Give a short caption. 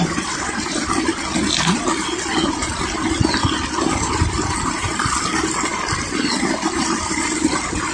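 Water trickling in a small stream.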